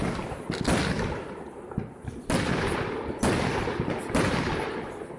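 Aerial firework shells bursting overhead: about six loud bangs roughly a second apart, each dying away over about a second before the next.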